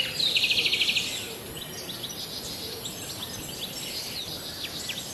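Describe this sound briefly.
Birds chirping and calling over a steady high hiss.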